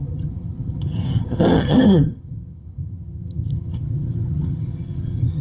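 A woman's short throat noise about two seconds in, sliding down in pitch, over a low steady rumble.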